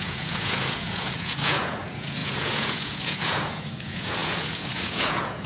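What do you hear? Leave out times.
Dry sand-cement mix crumbled in the hands and poured back onto the heap.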